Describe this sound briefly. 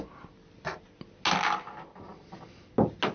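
Handling noise: a few sharp knocks and short rubbing sounds in small clusters, against a quiet room.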